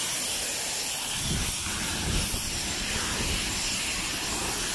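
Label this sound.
refrigerant leak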